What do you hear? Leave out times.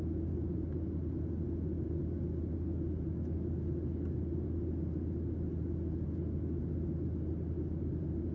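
Steady, unchanging low drone inside the cabin of a Boeing 737-700 in flight, from its CFM56-7B engines and the air rushing past the fuselage.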